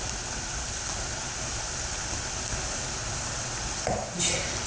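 Rice fritters deep-frying in hot oil, a steady sizzling hiss. About three and a half seconds in there is a sharp knock and a brief scrape as the slotted metal spatula hits the pan while turning them.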